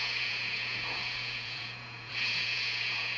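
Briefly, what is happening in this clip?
The sound system of an MTH HO-scale PRR 2-8-2 Light Mikado locomotive (Proto-Sound 3.0) playing its standing sounds through the model's small speaker.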